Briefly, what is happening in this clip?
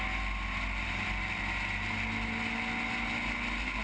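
Onboard sound of an open-cockpit race car's engine at full throttle, its pitch climbing steadily through a long pull.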